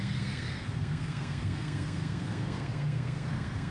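Steady low rumble of road traffic, with faint voices in the background.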